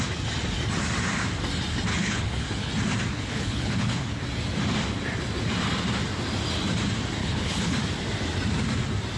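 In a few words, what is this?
freight train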